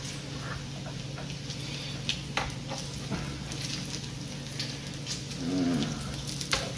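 Bacon strips sizzling on an electric griddle, with scattered crackles and sharp clicks of metal tongs as the strips are turned. A brief low vocal hum sounds about six seconds in.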